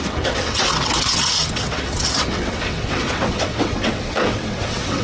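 Potato chips being crunched while chewed, crackly bursts strongest around a half to one seconds in, then a single sharp knock about four seconds in.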